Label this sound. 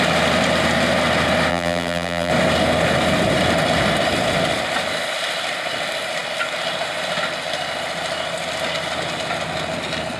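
tractor engine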